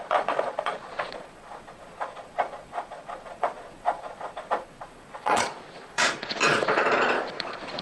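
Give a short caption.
Small metal parts and hand tools being handled: scattered light clicks, clinks and scrapes.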